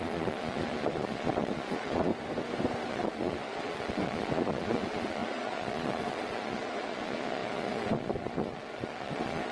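Large electric fan running steadily: a rushing of air over a low, even motor hum, with irregular short gusts of air buffeting the microphone.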